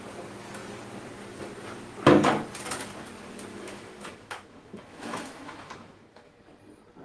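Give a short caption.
Hard plastic clattering and knocking as a CRT TV's main circuit board chassis is handled and slid out of its cabinet.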